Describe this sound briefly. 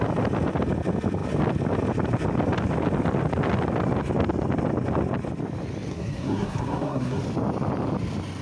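Motorbike engine running at road speed with wind rushing over the microphone while riding.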